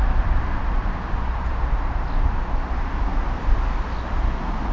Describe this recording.
Listening to the soundscape at the recycling centre. Great drone/hum from Irish cement across the road. #WLD2018